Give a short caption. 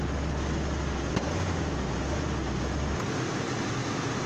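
1993 Lincoln Town Car's 4.6-litre V8 is run at wide-open throttle.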